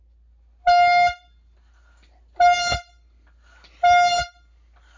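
Air horn blown in short, loud blasts of about half a second each, one steady pitch, repeated about every one and a half seconds: three blasts, with a fourth starting at the very end.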